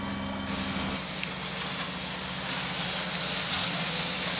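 A sailing yacht's engine hums steadily for about the first second, then gives way to a hissing rush of water that grows louder as jet skis approach, throwing up spray.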